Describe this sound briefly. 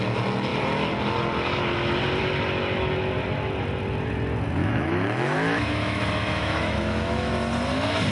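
Drag-race car engines at a dragstrip.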